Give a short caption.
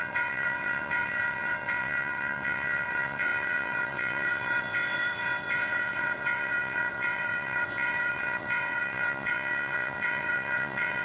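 Railroad crossing bell ringing in rapid, evenly spaced strokes while the crossing signals flash.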